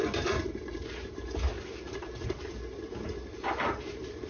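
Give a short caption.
A spatula stirring and scraping thick simmering curry sauce in an iron pan, with scattered clicks against the pan.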